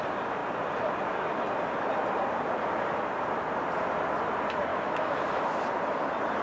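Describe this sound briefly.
Steady, even outdoor background noise with no distinct events.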